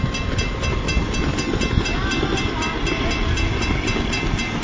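Grade-crossing signal bell dinging over and over in a fast even rhythm, under it the low rumble of a miniature ride-on passenger train rolling past on its rails.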